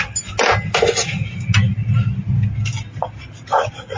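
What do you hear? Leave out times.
Wooden spatula scraping and tapping against a non-stick tawa and a plate as a cooked pancake is lifted and set down: a few short scrapes and knocks.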